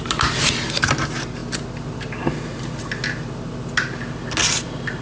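Light, irregular clicks and rattles of hard plastic toy parts as a small linked chain weapon and clip-on pieces are handled and unclipped from a B2FIVE Acid Rain toy tank.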